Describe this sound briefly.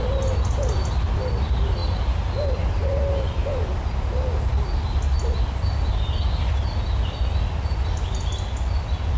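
Woodland ambience: a low steady rumble.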